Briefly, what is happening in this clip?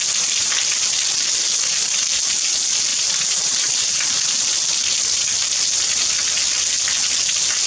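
Steady rain falling: an even, unbroken hiss of many small drops pattering, with no single event standing out.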